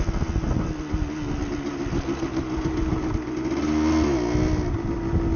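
Suzuki TSR motorcycle engine running steadily as it is ridden over a rough dirt trail, with wind and bumps buffeting the microphone. About three and a half seconds in, the engine note dips briefly and comes back up as the throttle eases off and opens again.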